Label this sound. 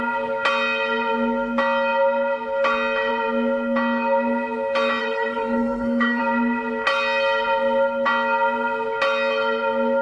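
church bells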